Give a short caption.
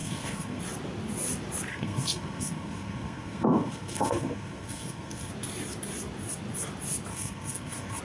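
A large flat paintbrush scrubbing gouache onto paper in quick short strokes, a soft scratchy rustle. A few light knocks break in.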